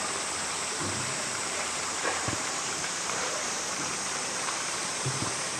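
Steady rush of running water with an even, hissy character, and a few faint clicks or knocks over it.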